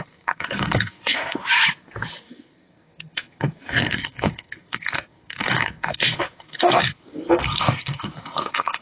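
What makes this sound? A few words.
plastic wrap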